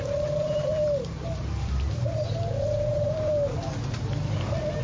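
Domestic pigeons cooing: three drawn-out coos, each opened by a few short notes, coming about every two and a half seconds.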